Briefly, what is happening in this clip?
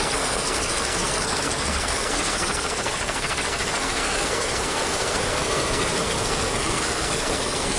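Helicopter hovering overhead, rotor and engine running steadily with a steady hum.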